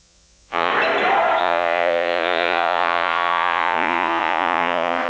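Basketball game sound: a basketball bouncing on a hardwood court amid steady crowd noise and voices in the gym. It cuts out almost to silence for about half a second near the start, then comes back.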